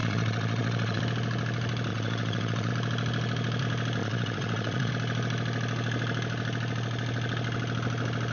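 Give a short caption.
Fishing boat's engine running steadily.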